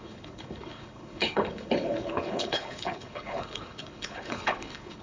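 Tableware at a meal: scattered light clinks and knocks of utensils against dishes and bowls, with the sharpest clinks between about one and two and a half seconds in.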